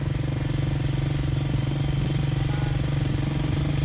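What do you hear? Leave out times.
Motorcycle engine running at a steady cruising speed.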